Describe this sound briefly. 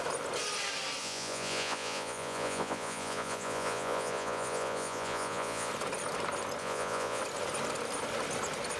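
Steam-powered sawmill running: the large circular saw blade cuts a log on the carriage, and sawdust is thrown out through the chute.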